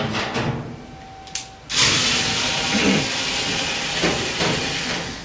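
A click about one and a half seconds in, then a loud, steady hiss that starts suddenly and lasts about three and a half seconds.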